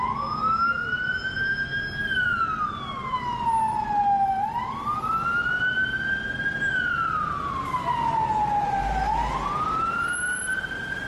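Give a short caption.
Emergency vehicle sirens on wail.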